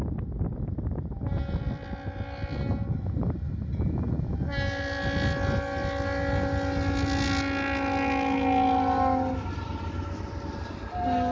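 Norfolk Southern diesel freight locomotive's air horn sounding for a grade crossing: a blast about two seconds in, then one long blast from about five seconds to nearly ten seconds as the locomotive reaches the crossing, and a short blast near the end, over the steady rumble of the approaching train.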